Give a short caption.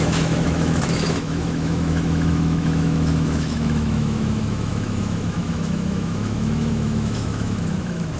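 Bus engine with a burst exhaust, heard from inside the passenger deck as the bus drives.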